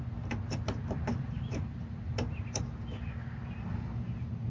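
A scatter of small plastic clicks and taps as a wiring connector is worked onto a flex-fuel ethanol sensor, most of them in the first three seconds, over a low steady hum.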